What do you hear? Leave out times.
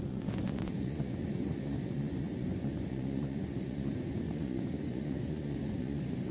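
Steady loud rumble of jet engines and rushing air inside the cabin of an Airbus A320-family airliner climbing after takeoff.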